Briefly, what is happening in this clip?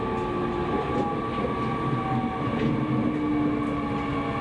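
JR East E501 series electric train running, heard from inside the car.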